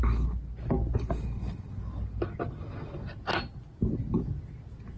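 A can of sparkling water being handled with a few light clicks and knocks. The loudest is a single sharp knock about three and a half seconds in, as the can is set down on the table.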